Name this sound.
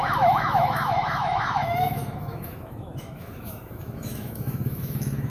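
siren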